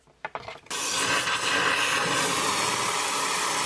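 Red-hot steel screwdriver blade quenched in a cup of oil to harden it, giving a steady sizzling hiss that starts suddenly about a second in.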